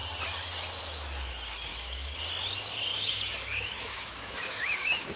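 Birds chirping over a low steady hum that dies away about three and a half seconds in, with a few sharper chirps near the end.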